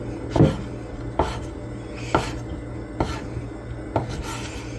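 Chef's knife chopping through mozzarella cheese sticks and knocking on a wooden cutting board: five sharp strikes about one a second, the first the loudest.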